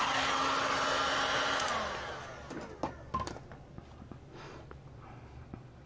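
Heat gun blowing hot air over wet epoxy resin to pop its air bubbles, running steadily with a hum and whine, then switched off about one and a half seconds in and winding down. A couple of sharp knocks follow about a second later.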